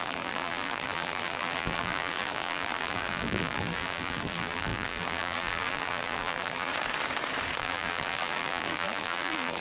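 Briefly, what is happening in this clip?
Heavy rain falling steadily on surfaces, an even hiss of drops.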